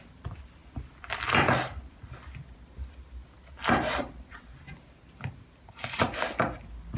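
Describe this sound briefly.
Kitchen knife slicing long green peppers and tomatoes on a wooden cutting board.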